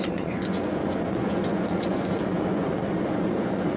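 Steady low background rumble with a few small faint clicks and taps on top.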